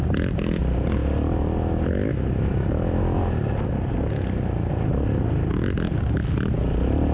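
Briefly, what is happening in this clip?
Racing ATV engine running hard under load from on board, revs rising and falling with throttle and gear changes, with scattered knocks and rattles from the machine over rough ground.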